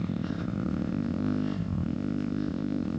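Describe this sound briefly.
Mutt Hilts 125's single-cylinder engine running under load on a ride, the revs dropping and picking up again a few times. A few clicks and rattles come from the bike over rough ground.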